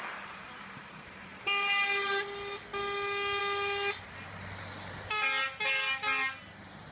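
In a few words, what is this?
truck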